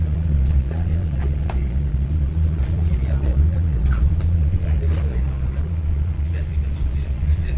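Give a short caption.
Steady low rumble inside the passenger coach of a moving Vande Bharat electric train, with indistinct passenger voices in the background.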